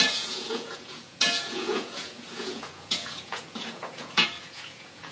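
Metal spatula stirring and scraping in a large wok, with four sharp clangs against the pan, the first two ringing briefly.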